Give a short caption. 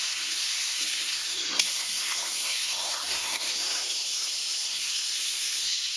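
CNC plasma cutter torch hissing steadily with its arc and air jet as it cuts steel plate.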